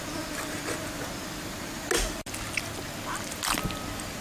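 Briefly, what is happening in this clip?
A run of sharp knife clicks and taps as garlic and ginger are cut by hand, over a steady insect drone.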